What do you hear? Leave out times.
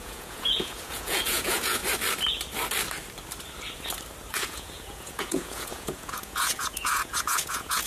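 A knife blade carving and scraping dry wood to make tinder shavings.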